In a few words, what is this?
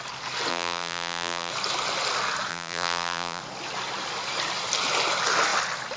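water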